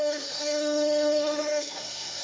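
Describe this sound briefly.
CNC router spindle running while its bit carves wood.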